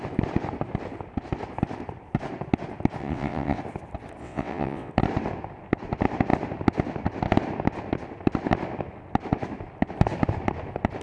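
Fireworks going off: a dense run of bangs and crackling from many overlapping aerial bursts, thinning to a few scattered pops near the end.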